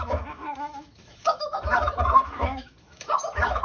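Male turkey gobbling in its cage, three gobbles about a second and a half apart.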